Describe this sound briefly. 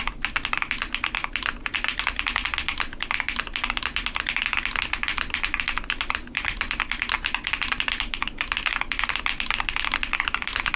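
Continuous fast typing on an OwLab Mr Suit custom mechanical keyboard with lubed Zaku switches, GMK keycaps and a POM plate, all its foam installed. Dense key presses with only a couple of brief breaks.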